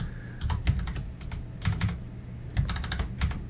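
Computer keyboard keys being pressed one at a time in an irregular run, single clicks and short clusters with brief pauses between them.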